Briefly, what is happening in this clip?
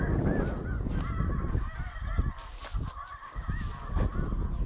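Snow goose calls.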